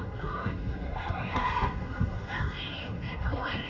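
Several high-pitched voices shouting and calling out across the field, overlapping, with no clear words.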